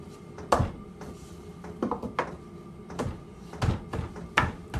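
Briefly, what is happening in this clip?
Workbench handling noises: tools, clamps and boards knocked and set down on a wooden bench top.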